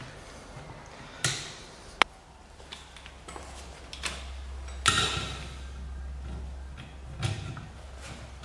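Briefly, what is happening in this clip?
Irregular metal clinks and knocks from a steel three-jaw gear puller, adjustable wrench and ratchet being handled against a BMW E39 rear wheel hub.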